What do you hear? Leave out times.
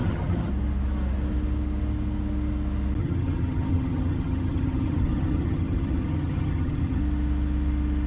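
Volvo excavator's diesel engine running steadily under load, with its hydraulics whining up and down in pitch several times as the bucket knocks dirt into a trench.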